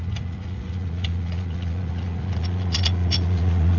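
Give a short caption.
A power tool of the drill type whirring at a steady pitch with a high whine: a short burst.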